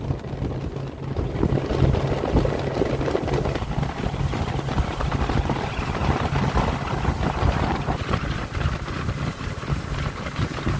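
A boat engine running steadily, with wind noise on the microphone; it gets a little louder about one and a half seconds in.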